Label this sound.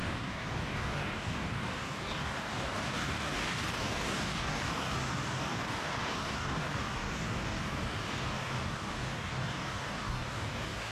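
ocean surf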